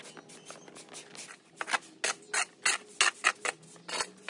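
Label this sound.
scraping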